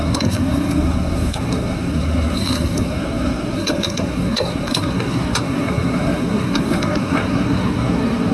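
Sharp, light metallic clicks and taps of a titanium spinning top against its glass display base as it is handled and picked up, a cluster of them loudest about halfway through, over a steady low background hum.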